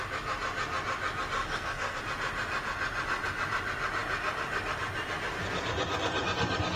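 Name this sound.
model locomotive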